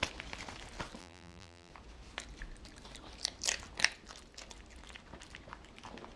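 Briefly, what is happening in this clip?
Chihuahua crunching and chewing tortilla chips: irregular crisp crackles.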